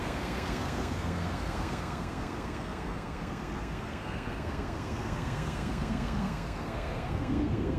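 Road traffic: a steady rumble of passing cars and engines, getting a little louder near the end.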